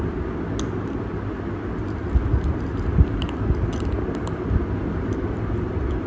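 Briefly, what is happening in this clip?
Two kittens crunching dry kibble from ceramic bowls.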